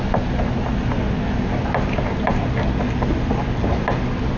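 A few isolated sharp clicks, spaced a second or more apart, from a hand tool tightening the band clamp on a snorkel head, over a faint steady hum.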